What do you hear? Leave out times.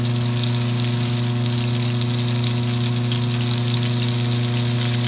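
Breaded mozzarella cubes sizzling in hot oil in a frying pan, with a steady low hum underneath.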